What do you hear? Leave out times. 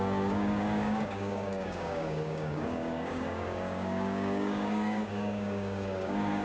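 Opel Kadett GT/E rally car's four-cylinder engine heard from inside the cabin, revving hard. The pitch climbs and drops back again and again as the driver shifts up and down through the gears, with a few sharp knocks along the way.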